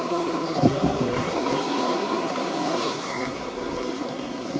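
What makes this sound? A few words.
model airplane engine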